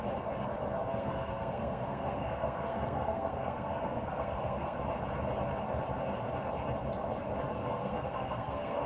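Propane forge running, its blower-fed burner giving a steady, even rushing noise.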